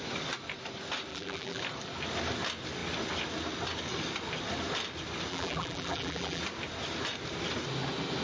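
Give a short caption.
Print-finishing machinery running: a steady hum with a held tone.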